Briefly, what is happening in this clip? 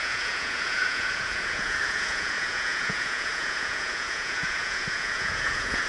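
Water rushing and splashing down a water slide channel as a rider slides through it, a steady wash of water, with a few sharp knocks along the way.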